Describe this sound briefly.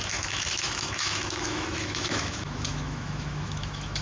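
Metal forks clicking and scraping against plates and dishes while several people eat, in scattered sharp clicks over a steady low hum.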